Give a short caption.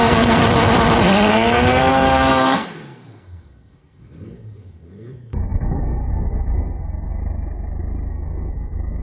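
Freshly rebuilt turbocharged drag-car engine revved hard for a launch.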